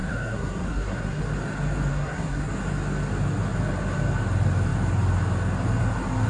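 Steady low background rumble and hum, swelling slightly about halfway through, with a faint high steady tone above it.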